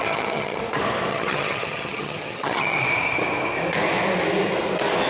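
Badminton rally: rackets striking the shuttlecock five times, about once a second, each hit a sharp crack with a short ring after it.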